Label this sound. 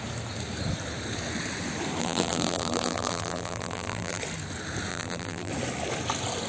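lake waves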